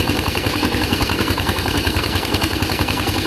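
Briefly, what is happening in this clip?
Miniature DIY rice thresher running steadily: its small motor drives the threshing drum with an even, fast-pulsing mechanical run, as threshed rice grain pours out of the chute.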